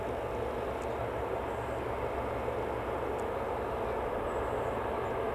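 Lockheed C-130H Hercules's Allison T56 turboprop engines running, a steady, even drone.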